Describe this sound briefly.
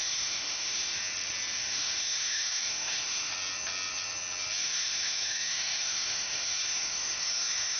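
Tattoo machine buzzing steadily.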